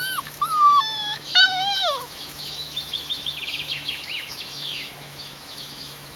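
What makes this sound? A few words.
puppy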